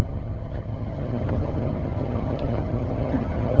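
A wooden fishing boat's engine running steadily with a low, even drone.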